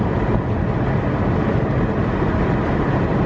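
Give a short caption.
Car cruising at highway speed, heard from inside the car: a steady, loud rush of road and wind noise with a heavy low rumble.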